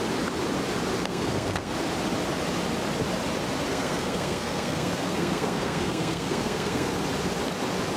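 Rushing water of a river waterfall: a loud, steady, even roar with no let-up.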